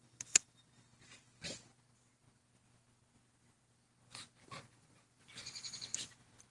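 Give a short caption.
Two dogs playing, a Rottweiler puppy and a larger black dog.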